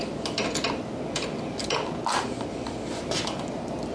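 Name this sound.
socket wrench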